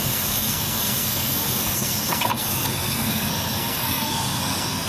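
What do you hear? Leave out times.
Steady hum and hiss of workbench background noise, like a small fan running.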